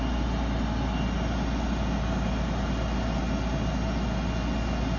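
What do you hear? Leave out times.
Schramm 450WS drilling rig's engine running steadily, a constant low drone with a faint high whine above it.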